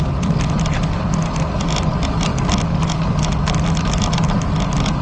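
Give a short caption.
Wind rushing over the microphone of a handlebar-mounted camera on a moving road bike, mixed with tyre noise on asphalt and scattered light ticks.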